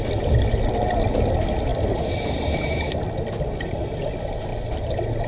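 Underwater sound from a diver's camera: a steady, muffled rush of water with the bubbling of scuba divers' exhaled air, and a brief higher hiss lasting about a second, a little over two seconds in.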